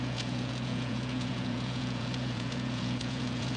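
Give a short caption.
Shielded metal arc (stick) welding arc burning steadily as the electrode runs a bead, a continuous crackle over a steady low hum.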